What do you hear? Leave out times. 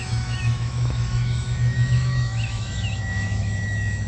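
Delta Ray One RC airplane's electric motor and propeller buzzing overhead, its pitch wavering up and down as the plane flies around, over a low rumble.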